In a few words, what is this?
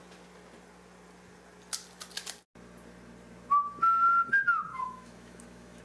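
whistling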